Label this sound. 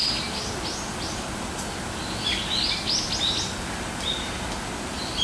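songbird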